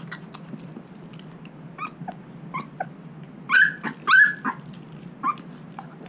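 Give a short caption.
Shar Pei puppy, about twelve days old, crying: repeated short high-pitched squeals and whimpers in bursts.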